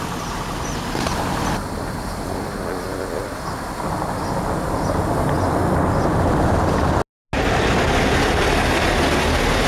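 Road traffic noise in a town street: a steady rush that swells over several seconds, like a car going by. The sound drops out to silence twice, briefly, at cuts between clips.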